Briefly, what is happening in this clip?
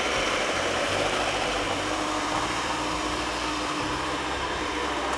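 Handheld electric mixer running steadily.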